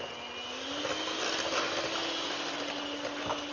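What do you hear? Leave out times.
Electric hand mixer running, its beaters whipping wet cookie batter in a glass bowl, with a few clicks of the beaters against the glass.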